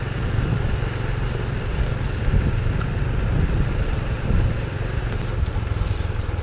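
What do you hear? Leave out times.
Small motorcycle's engine running steadily as it rides along a road, with wind buffeting the microphone in an uneven low rumble.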